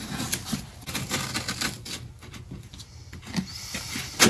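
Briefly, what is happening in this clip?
Razor blade cutting through an old, brittle door water shield, which tears and crackles as it is cut.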